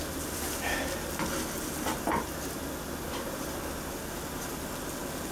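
An egg frying in a Slip Stone nonstick frying pan, sizzling quietly over a steady low hum. A couple of light clicks come about one and two and a half seconds in.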